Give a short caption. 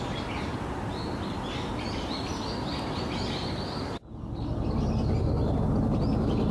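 Small birds chirping repeatedly over steady outdoor background noise.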